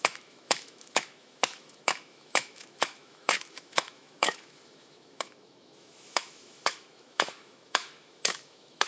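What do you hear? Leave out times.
A saw rasping through a birch log in quick, even strokes.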